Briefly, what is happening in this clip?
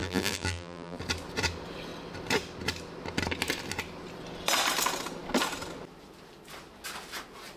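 Workshop handling noise.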